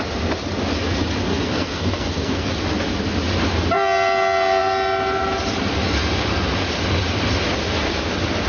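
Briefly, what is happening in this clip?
Siemens ER20 Hercules diesel locomotive's horn.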